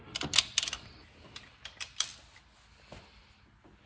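Metal clicks and clinks of an open-end wrench and screwdriver working a valve-adjuster locknut on a Honda H22 rocker arm as it is snugged down. A cluster of sharp clicks comes in the first second, then only a few faint ticks.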